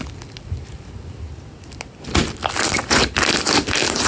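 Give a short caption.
Hands squeezing, kneading and folding a thick, bubbly slime, giving dense runs of sticky crackles and clicks as it is pressed and pulled, with a couple of short pauses.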